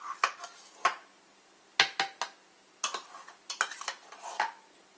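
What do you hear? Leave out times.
A spoon tapping and scraping to get the last of the plain yogurt out into a plastic blender jar.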